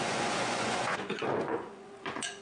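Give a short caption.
A steady hiss.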